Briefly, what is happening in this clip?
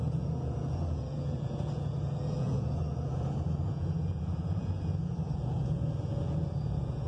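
Transit bus's Cummins Westport L9N natural-gas engine and Voith automatic transmission heard from inside near the rear.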